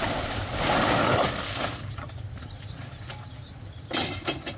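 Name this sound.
bamboo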